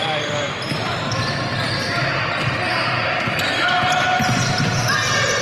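Indoor basketball game sound: a basketball bouncing on a hardwood court, with the chatter and calls of players and spectators echoing around a large gym.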